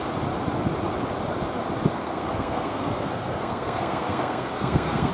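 Wind buffeting the microphone over the steady wash of rough sea and surf.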